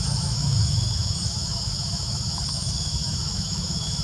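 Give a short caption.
Steady, continuous high-pitched drone of an insect chorus in the forest, over a low steady rumble, with a few faint ticks here and there.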